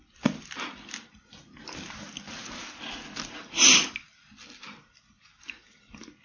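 Close-miked mouth and breath sounds: faint lip clicks and soft breathing, with one louder breathy burst a little past halfway, from people holding out against the heat of super-spicy seaweed.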